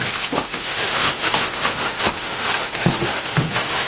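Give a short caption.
Plastic courier mailer bag rustling and crinkling with dense crackles as it is torn open and pulled off a cardboard laptop box.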